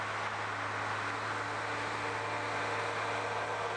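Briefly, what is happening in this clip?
Ford 9700 tractor's turbocharged six-cylinder diesel running steadily under load, pulling a five-bottom moldboard plow through the ground.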